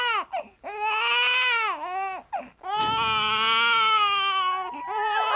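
A newborn baby crying: three long, high wails with short gasps between them, the first cries of a just-delivered infant. From about four and a half seconds in, other voices rise over the crying.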